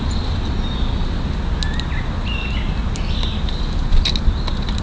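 Great spotted woodpecker pecking into seed in a plastic feeding tray: scattered sharp taps and clicks, loudest in a short cluster about four and a half seconds in, over a steady low hiss, with a few faint short chirps in the middle.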